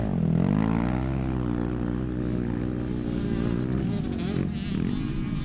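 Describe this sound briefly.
Motocross bike engines revving hard and unevenly as the bikes struggle through deep mud.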